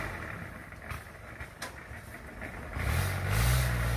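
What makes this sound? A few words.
combine harvester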